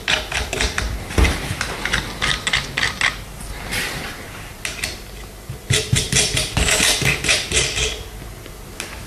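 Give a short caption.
Irregular small clicks and taps of a hex key turning the cylinder head screws and hands handling the metal and plastic parts of a Wabco air suspension compressor as it is put back together.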